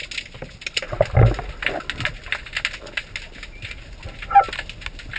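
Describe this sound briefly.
Underwater sound picked up by a GoPro in its sealed housing: many scattered sharp clicks and knocks over a faint water hiss.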